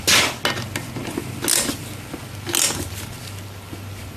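Ratchet and socket tightening a bolt on a motorcycle's rear brake caliper: three short sharp clicks roughly a second apart.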